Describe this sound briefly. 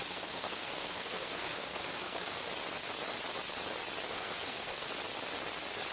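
Steady static hiss, even and unchanging, brightest in the high pitches.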